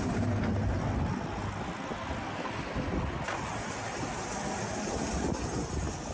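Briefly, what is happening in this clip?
Razor electric scooter with a chain-driven brushed DC motor being ridden on a concrete sidewalk: the motor and chain drive running and the wheels rolling, with about three sharp clicks.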